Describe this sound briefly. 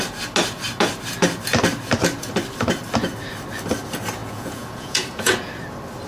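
Metal exhaust pipe of a Suzuki DRZ-125L scraping and knocking against the bike's frame as it is worked loose and pulled out by hand. It makes irregular rubbing scrapes and clicks.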